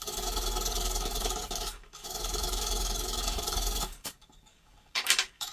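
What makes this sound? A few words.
file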